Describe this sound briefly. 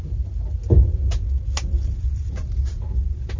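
Low steady rumble of a passenger train carriage, heard from inside it.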